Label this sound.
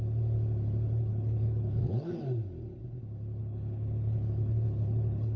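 motorcycle exhaust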